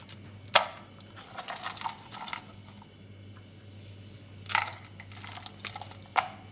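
Chopped almonds tipped from a bowl into a buttered metal tube cake pan and pressed around it by hand: scattered scrapes and rattles of nut pieces, with a few sharp clicks of the bowl and pan knocking together.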